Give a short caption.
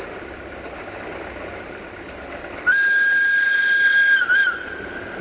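Romanian 060-DA (LDE2100) diesel-electric locomotive sounding its whistle as it approaches.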